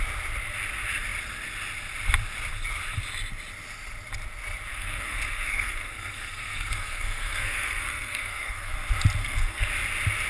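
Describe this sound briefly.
Edges scraping and hissing over packed snow on a fast downhill run, with a low rumble of wind on the microphone and irregular low thumps as the slope's bumps are crossed.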